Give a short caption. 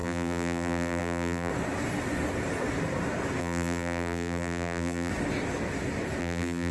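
Freight train of open-top steel wagons rolling past close by, a steady rumble and clatter of wheels on the rails.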